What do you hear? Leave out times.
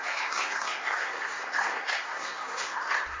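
Audience applauding.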